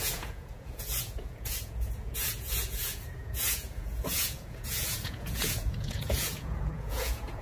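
A broom sweeping stone patio tiles: a steady run of bristle swishes, a bit more than one a second.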